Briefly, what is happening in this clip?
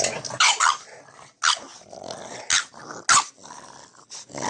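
Two dogs at rough play, a Boston terrier and a large mastiff-type dog.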